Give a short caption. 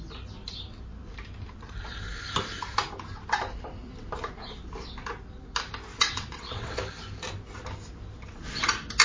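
Irregular clicks, taps and a few short scrapes of hand work on a drum vacuum cleaner's motor head: a screwdriver working the wire terminal block, and plastic housing parts being handled and pressed into place.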